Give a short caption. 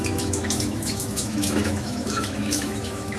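Tap running into a bathroom sink, with repeated splashes as water is scooped up in the hands to rinse face-wash foam off the face.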